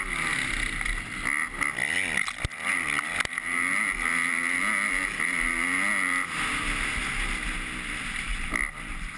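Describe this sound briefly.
A 250-class motocross bike's engine revving hard, its pitch rising and falling over and over as the rider accelerates and shifts around the track.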